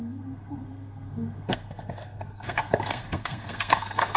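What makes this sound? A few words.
plastic wrapper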